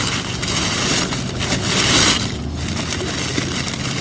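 Tissue-paper wrapping rustling and crinkling as it is pulled off a packaged wine glass, busiest over the first two seconds and fainter after.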